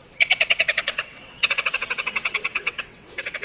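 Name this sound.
animal calls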